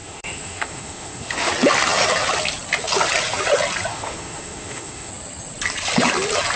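A hooked gourami thrashing and splashing at the surface close to the bank while it is played on the line, in three surges of splashing: about one and a half seconds in, around three seconds, and again near the end.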